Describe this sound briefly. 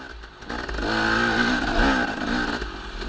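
Dirt bike engine revving up and down as the bike is ridden hard over rough trail, its pitch rising and falling constantly.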